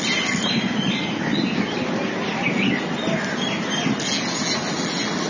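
Small birds chirping in a quick run of short calls over steady outdoor background noise, with a stretch of high hiss just after the start and another from about three and a half seconds in.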